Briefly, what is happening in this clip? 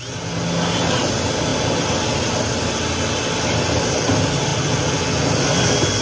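Power drill spinning a flexible rotary cleaning rod inside a dryer vent duct, a steady mechanical running with a thin high whine.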